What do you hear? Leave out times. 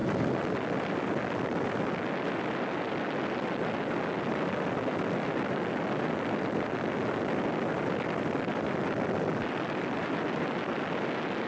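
Steady rush of wind on the microphone mixed with road and motor noise, travelling at highway speed, about 75 mph.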